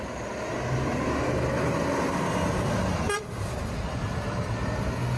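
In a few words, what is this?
truck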